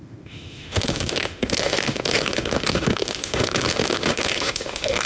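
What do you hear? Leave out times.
Plastic wrapper of a fish-shaped wafer ice cream crinkling and crackling as it is handled and torn open.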